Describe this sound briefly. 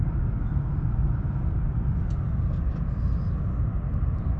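Steady low outdoor rumble with no speech.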